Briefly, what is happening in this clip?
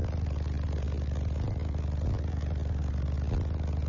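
Six competition subwoofers on a 0.33-ohm amplifier load playing a deep, steady bass note at very high volume, heard inside the car's cabin, with a few faint clicks scattered through it.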